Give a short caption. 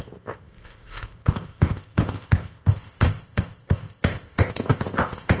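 Crushed aluminium radiator fins crackling and crunching as the copper tubes are worked out of the core by hand.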